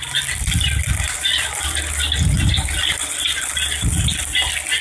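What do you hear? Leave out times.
Cooking oil heating in a pan on a lit stove.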